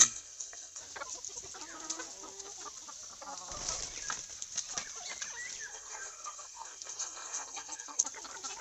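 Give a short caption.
Rhode Island Red hens clucking faintly.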